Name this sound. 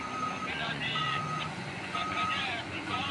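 backup alarm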